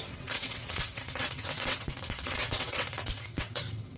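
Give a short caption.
Metal spatula scraping and knocking against a stainless steel wok while stir-frying garlic and shredded food in a little oil, with a light sizzle under the scraping.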